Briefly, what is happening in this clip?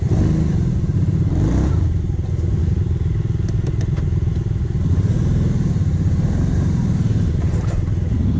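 Quad (ATV) engine running close by, idling with repeated throttle revs that rise and fall in pitch.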